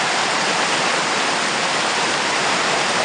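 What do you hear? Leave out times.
The Nueces River running over shallow rocks, a steady rush of water.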